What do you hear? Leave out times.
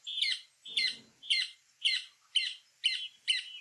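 Caatinga cacholote (casaca-de-couro) singing.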